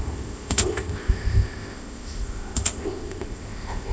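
A computer mouse clicking twice, about two seconds apart.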